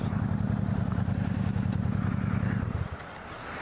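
Motorcycle engine idling with a low, even pulsing beat, switched off about three seconds in.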